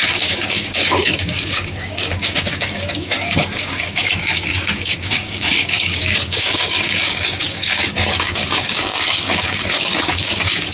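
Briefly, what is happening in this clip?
Potato-and-egg batter topped with minced meat sizzling in oil in a frying pan on a lit stove: a steady crackling sizzle full of tiny pops.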